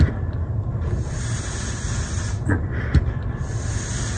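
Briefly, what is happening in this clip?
Bag-valve-mask resuscitator being squeezed to ventilate an infant manikin.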